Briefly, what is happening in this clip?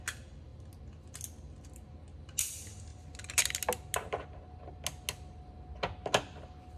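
Hand tools clicking and clinking on metal as the carrier bearing support bolts are tightened with a torque wrench: irregular sharp clicks, some in quick clusters.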